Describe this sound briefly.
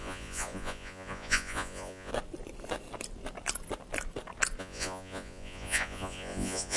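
Close-miked biting and chewing of whole shell-on shrimp: irregular sharp crunches and crackles as the shells break between the teeth.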